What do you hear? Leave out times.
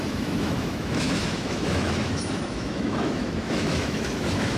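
Freight cars of a long CSX mixed freight rolling past: a steady, loud rumble of wheels on rail, with scattered clicks as wheels cross rail joints.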